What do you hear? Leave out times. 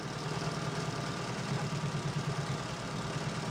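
Industrial sewing machine running steadily as it stitches binding tape onto a bag panel.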